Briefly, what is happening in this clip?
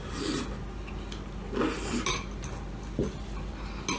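Eating noodles with a fork from a glass bowl: the fork clicks against the glass a few times, with a couple of short slurping swishes in between.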